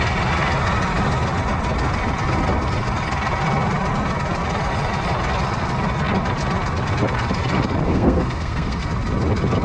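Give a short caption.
An engine running steadily: a low hum under an even noise, with no breaks.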